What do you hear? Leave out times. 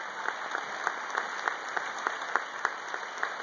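Audience applauding.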